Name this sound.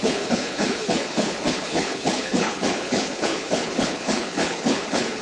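steam locomotive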